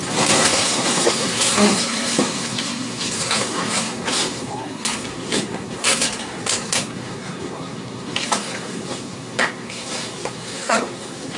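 Leafy branches rustling as they are pushed and pulled, with a scattering of sharp snaps and clicks of twigs and wood.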